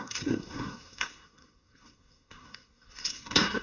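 Bear vocalizing in short, breathy bursts: several in the first second or so, a lull around two seconds in, then louder ones near the end.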